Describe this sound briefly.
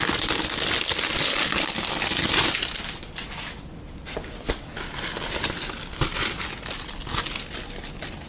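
Plastic packaging crinkling and rustling in long bursts as a pouch is unwrapped and cut free with scissors, with a few sharp clicks along the way.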